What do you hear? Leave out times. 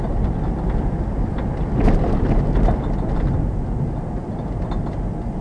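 Car driving along a road, heard from inside the cabin: a steady low rumble of road and engine noise, with a few brief knocks.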